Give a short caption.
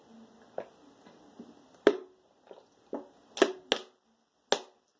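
Gulping from an upturned two-litre plastic bottle of fizzy cherryade: scattered gulps and small clicks of swallowing and of the plastic bottle, irregularly spaced.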